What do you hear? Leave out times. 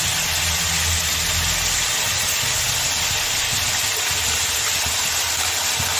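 Ground masala paste frying in hot oil in an aluminium kadai: a steady sizzling hiss with a few sharp knocks of a metal spatula against the pan.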